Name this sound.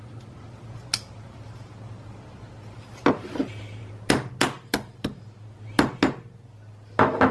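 gun parts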